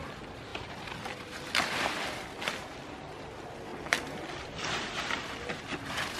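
Goats browsing on leafy brush: leaves rustling and being torn, in uneven bursts, with a few sharp snaps.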